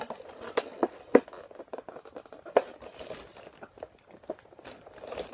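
Plastic and cardboard toy packaging being crinkled and pried at by hand, with scattered sharp clicks and crackles, as a tightly sealed Skylanders figure box is worked open.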